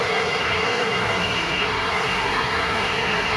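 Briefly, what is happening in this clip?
Claas Lexion 760 combine harvester working flat out in rice: a steady, loud run of diesel engine and threshing drives with a high whine on top.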